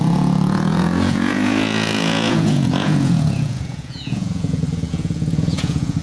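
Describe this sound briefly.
Sport motorcycle engine running steadily.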